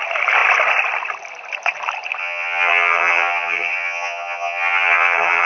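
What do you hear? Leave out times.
Stand-up paddleboard paddle strokes.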